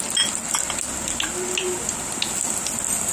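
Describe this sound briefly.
Whole spices (bay leaves, cinnamon, cardamom) sizzling in hot oil in a clay pot: a steady hiss with scattered sharp crackles and pops.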